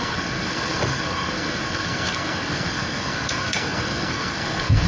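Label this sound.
starter motor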